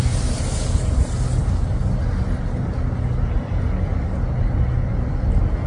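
Steady, low engine rumble with an even hum.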